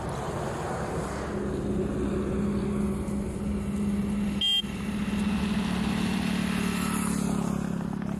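Road traffic on a highway: vehicle engines running steadily, one passing close and loudest about six and a half seconds in. A short, sharp high beep sounds about halfway through.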